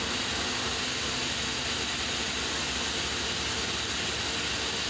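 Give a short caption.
Large water-cooled diamond circular saw blade cutting through a granite block. It makes a loud, steady grinding noise, strongest in the high range, over a constant motor hum.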